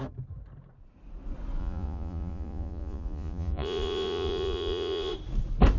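Road and engine noise inside a moving car, then a car horn sounding one steady blast of about a second and a half. A loud thump follows shortly after the horn stops.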